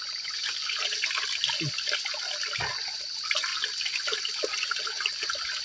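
Thin trickle of water running over rocks from a small forest spring, with small splashes and drips as water is scooped up in cupped hands and splashed onto the face and head.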